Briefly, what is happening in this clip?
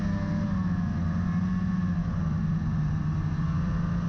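Snowmobile engine running steadily at trail speed.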